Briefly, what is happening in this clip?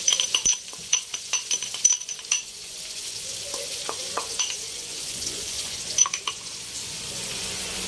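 Stone pestle clinking and grinding against a marble mortar, crushing whole black peppercorns.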